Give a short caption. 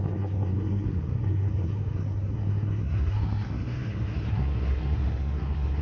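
Ford Raptor pickup driving slowly off-road, its engine and drivetrain a steady low rumble.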